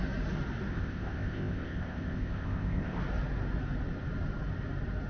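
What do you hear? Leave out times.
Alstom MP-05 rubber-tyred metro train running, a loud steady rumble.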